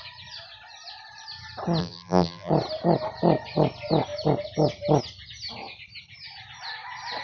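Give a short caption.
Chicken clucking.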